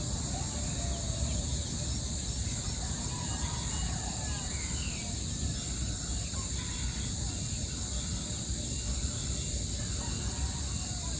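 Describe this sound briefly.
Early-morning tropical outdoor ambience: a steady high-pitched insect chorus with scattered short bird chirps over a low background rumble.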